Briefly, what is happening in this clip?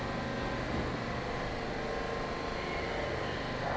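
R46 subway train standing at the platform, its onboard equipment giving a steady hum with a few faint steady tones.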